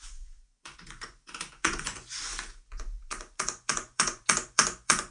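Computer keyboard keys clicking in a run of short, separate taps, a few a second.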